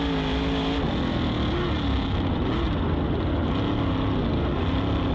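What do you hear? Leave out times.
410 sprint car's 410-cubic-inch V8 at racing speed on a dirt oval, heard from inside the cockpit. The engine note climbs and falls over and over as the driver goes on and off the throttle through the laps, over a steady rush of noise.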